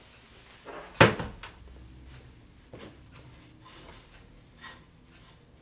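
Someone working at an ironing board: one sharp knock about a second in, then a few faint clicks and rustles.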